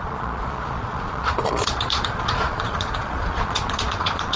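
A run of light, irregular metallic clicks and clinks, about four or five a second, starting about one and a half seconds in: small metal parts knocking together.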